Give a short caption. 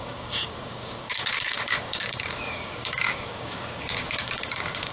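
Rust-Oleum American Accents aerosol spray paint can giving many short, separate spurts, spattering star specks onto the canvas.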